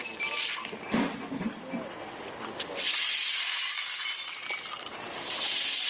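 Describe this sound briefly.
A broom sweeping broken glass beer bottles across wet asphalt: repeated strokes of scraping, clinking glass.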